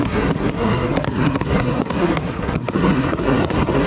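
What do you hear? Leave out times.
A close, loud barrage of aerial fireworks.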